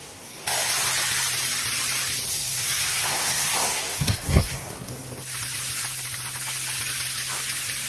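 Hand-held shower head spraying water into a bathtub, a steady rush of running water that starts about half a second in. A few loud knocks come about halfway through.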